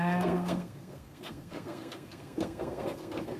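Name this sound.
humming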